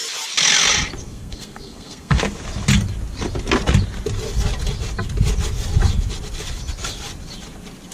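A steady hiss ends with a short, loud rasp about half a second in. Then come irregular knocks and clunks of hands and tools working on the car's bare steel bodywork, over a low, uneven rumble.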